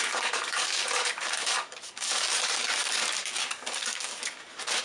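Crinkling and rustling of plastic and paper packaging wrap being handled inside a cardboard box, in quick irregular bursts, with a brief lull near the end.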